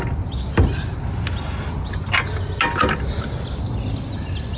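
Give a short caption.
Lug wrench on a car wheel's lug nuts, loosening them: irregular sharp metallic clicks and clinks as the wrench is fitted and turned.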